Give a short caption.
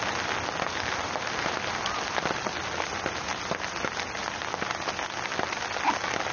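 Steady rain falling, an even hiss made of many small drop ticks.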